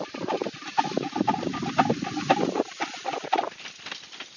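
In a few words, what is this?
steam locomotive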